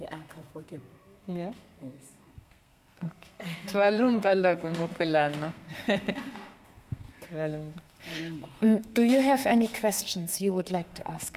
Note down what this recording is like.
…i’m introducing the documentation project to the women of Sikalenge Women’s Forum… in each of our meetings with one Zubo’s six Women’s Forums, we were taking time for this introduction so that our project would slowly take root in the communities at large… Zubo Trust is a women’s organization bringing women together for self-empowerment.